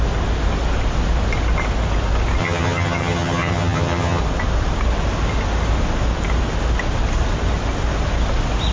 Takano Shrine, Rittō-shi, Shiga-ken, Japan - Takano Shrine on a Windy December Day
At Takano Shrine in Ritto City, Shiga Prefecture, Japan, we can hear wind blowing through high trees in the sacred grove; noisy aircraft, traffic, and other human sounds; several species of birds; and the clatter of wooden prayer tablets that hang near the main sanctuary.
December 2017